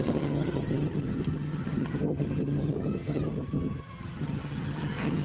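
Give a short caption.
Quadcopter drone's propellers and motors whining in flight, the pitch gliding up and down as it manoeuvres, over a heavy rumble of wind on the microphone.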